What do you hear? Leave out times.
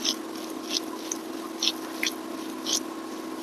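Eating by hand.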